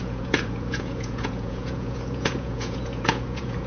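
A tarot deck being shuffled by hand: a handful of short, sharp card slaps and flicks at uneven intervals.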